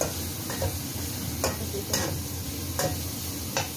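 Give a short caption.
Chopped cabbage and carrot stir-frying in a wok on a gas burner: a steady sizzle, with a spatula scraping and knocking against the pan at irregular intervals.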